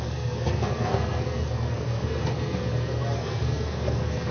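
Steady low machine rumble of commercial kitchen equipment, with a few faint clicks of metal being handled.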